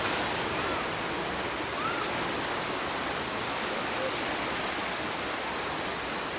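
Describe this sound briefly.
Ocean surf breaking and washing up a sandy beach: a steady rush of waves that swells gently a few times.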